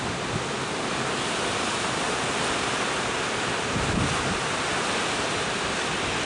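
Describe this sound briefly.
Ocean surf breaking and washing in, a steady rushing hiss, with wind buffeting the microphone in low gusts.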